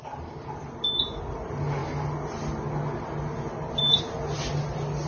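ThyssenKrupp elevator car travelling down: a steady low hum with ride rumble, and three short high beeps, one about half a second in, one about three and a half seconds in and one near the end, as floors go by.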